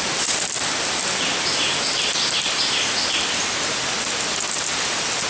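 A steady high-pitched insect drone, with a bird giving about five short, falling calls in quick succession a couple of seconds in, and a few brief crackles near the start and near the end.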